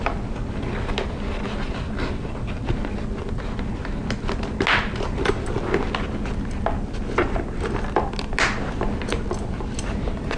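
Hands handling a motorcycle helmet's inner liner and padding: soft rustling and scraping with small ticks, and two sharp clicks or knocks, about four and a half and eight and a half seconds in.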